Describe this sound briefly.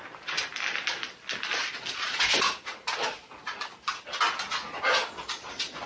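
A dog whimpering softly, a string of short whines scattered throughout.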